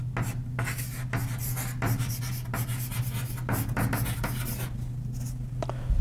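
Writing on a lecture-hall board: a run of short, irregular strokes, with a steady low hum underneath.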